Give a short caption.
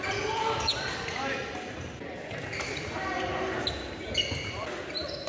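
Doubles badminton play on a hardwood gym floor: repeated sharp racket strikes on the shuttlecock and short squeaks of sneakers on the floor, echoing in a large gym hall.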